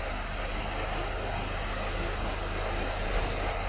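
Steady background noise: a low, constant electrical hum under an even hiss, with nothing else happening.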